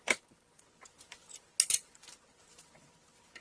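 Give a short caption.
Kitchen tongs clicking and light taps and clinks as chicken wings are set down on a glass serving platter, scattered one at a time.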